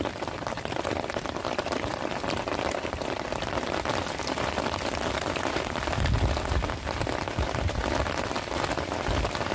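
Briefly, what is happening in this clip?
Heavy rain falling onto the open water of a reservoir, a dense steady hiss of countless drops striking the surface.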